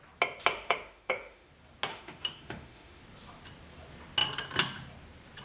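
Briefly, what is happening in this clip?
Metallic clinks and knocks of a chuck key and steel jaws on a large four-jaw lathe chuck as a cast iron piece is clamped.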